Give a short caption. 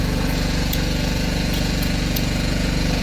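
An engine idling steadily on board a small fishing boat, an even, unchanging hum.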